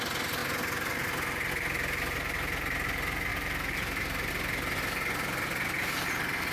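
Mitsubishi Kuda MPV engine idling steadily.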